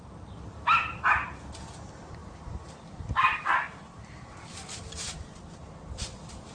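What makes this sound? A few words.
dog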